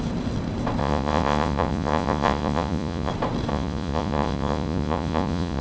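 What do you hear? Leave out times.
Water in a hydrographic dip tank sloshing and splashing as a part on a handle is pushed through it.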